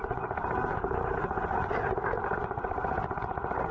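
Steady, rapidly pulsing motor drone heard underwater.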